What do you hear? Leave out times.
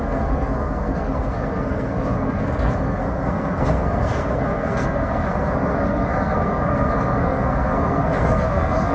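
EMD GP38-2 diesel-electric locomotive's 16-cylinder 645 engine idling steadily while the locomotive is turned on a turntable.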